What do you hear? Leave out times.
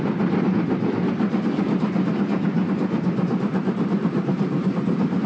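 Steam locomotives working hard, their exhaust chuffing in a fast, loud, continuous beat that cuts in and cuts off abruptly.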